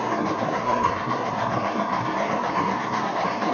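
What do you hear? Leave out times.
Ride-on live steam train, an Atlantic 4-4-2 locomotive with riding cars, running along its track.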